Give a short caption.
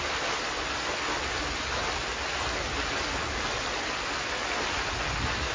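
Fountain jets in a pond sending up water that splashes back down, a steady rushing hiss of falling water.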